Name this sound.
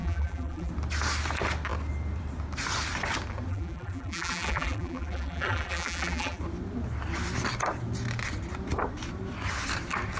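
book pages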